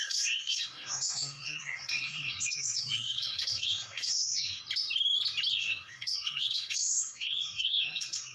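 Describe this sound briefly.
Caged songbirds, an SRDC (sikatan rimba dada coklat, a jungle flycatcher) and a tledekan gunung, singing against each other in rapid, varied whistled phrases.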